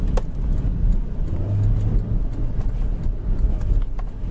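Porsche sports car driving along a road: a steady low rumble of engine and road noise. A sharp click about half a second in.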